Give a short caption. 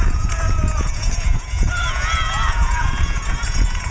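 Several voices shouting and cheering over one another as players and onlookers celebrate a goal.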